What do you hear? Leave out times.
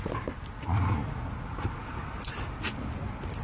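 Wolfdogs play-wrestling at close range: a scatter of short scuffles and brief dog noises.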